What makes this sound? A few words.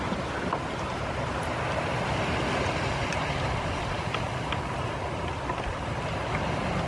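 water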